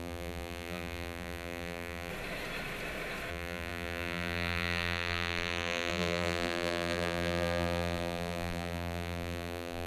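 A diesel semi truck pulling a dump trailer passes close by. Its engine and tyre noise swell to a peak about four and a half to seven and a half seconds in and then fade. It is heard from inside a car, over the car's steady low idle.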